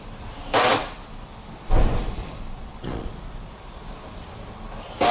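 Two short whirring bursts of a cordless drill driving hinge screws into a cabinet door, one about a second in and one near the end. Between them comes a loud, sharp knock, followed by a fainter one about a second later.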